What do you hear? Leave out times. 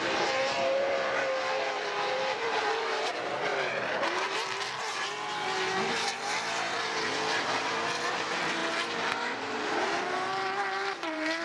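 Drift cars' engines revving hard, the pitch repeatedly climbing and falling as the drivers work the throttle through the slide, over the steady hiss and squeal of spinning, sliding tyres.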